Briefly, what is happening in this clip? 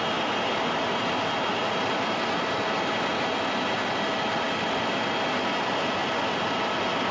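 Steady, loud engine drone with several constant whining tones.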